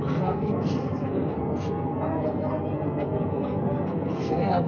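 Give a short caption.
Indistinct talk among several people, not clearly spoken, over a steady low mechanical hum inside a passenger train carriage.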